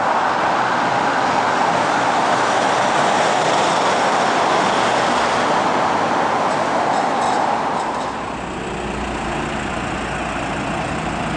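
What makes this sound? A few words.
siren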